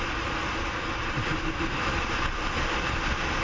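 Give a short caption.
BMW R1200R's boxer-twin engine running steadily at cruising speed, mixed with a steady rush of wind noise.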